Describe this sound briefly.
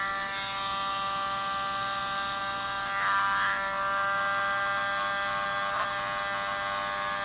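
Miniature electric leaf blower running continuously.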